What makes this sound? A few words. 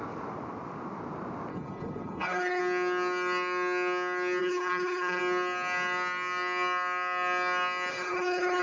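ship horn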